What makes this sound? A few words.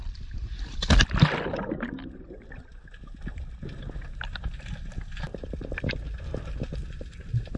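water splash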